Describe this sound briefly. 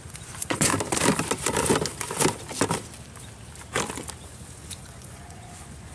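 Freshly caught fish flapping and slapping as they are picked out of a cast net.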